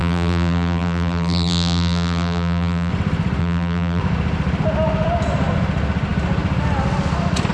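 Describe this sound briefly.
Go-kart engine running under steady load while the kart drives a lap, heard as a loud, constant low rumble together with the drive noise.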